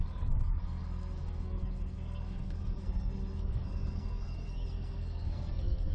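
Tractor engine giving a steady low rumble, with a faint thin high whine coming and going in the middle.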